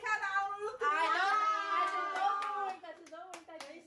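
Excited, drawn-out voices, then a quick run of about five or six hand claps in the last second.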